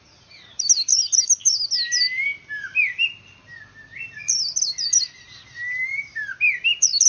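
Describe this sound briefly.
Several small songbirds singing and chirping.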